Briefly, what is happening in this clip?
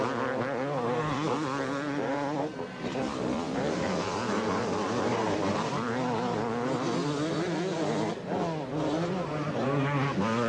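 Several two-stroke motocross bikes racing, their engines revving up and down as they pass.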